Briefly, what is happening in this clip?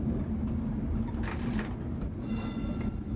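Lisbon electric tram running on street track: a steady low motor hum over the rumble of the wheels.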